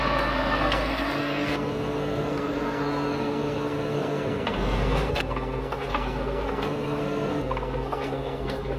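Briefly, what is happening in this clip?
Vintage Caterpillar D4 7U crawler dozer's diesel engine running steadily with clattering tracks and small cracks of brush.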